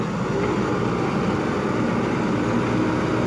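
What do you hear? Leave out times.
JCB backhoe loader's diesel engine running hard while the machine pushes soil.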